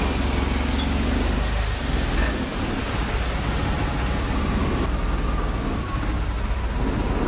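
Boat engine running steadily under way, with a low drone under a loud, even rushing of wind and water.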